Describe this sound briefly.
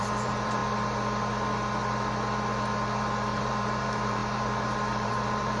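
Steady background hum made of several constant tones over a faint hiss, with a couple of faint ticks.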